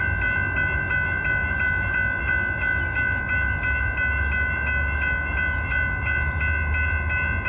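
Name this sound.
crossing bell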